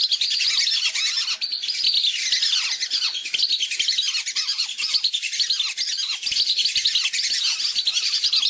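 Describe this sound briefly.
A dense chorus of whistling ducks (belibis): many shrill, short, falling whistled calls overlapping without pause.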